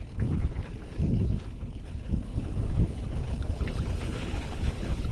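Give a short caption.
Mountain bike ridden fast down a rocky trail: wind buffeting the microphone over a steady rumble of tyres on rock and concrete, with sharp rattles and knocks from the bike over bumps.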